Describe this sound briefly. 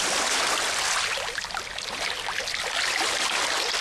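Ocean surf.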